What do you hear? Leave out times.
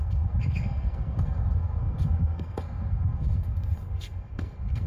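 Tennis balls struck with rackets in a rally.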